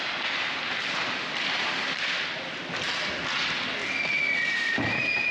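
Sounds of a youth game in play: scattered thuds and knocks over a steady din, then a whistle held for about two seconds starting about three and a half seconds in.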